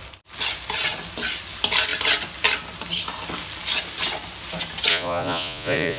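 A metal spatula stirs and scrapes fried rice around a hot wok in quick repeated strokes, with the rice sizzling in the oil.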